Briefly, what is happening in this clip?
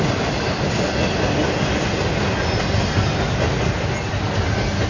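Double-stack intermodal freight cars rolling past: a steady rumble and clatter of steel wheels on the rails, with a few brief high wheel squeals scattered through it.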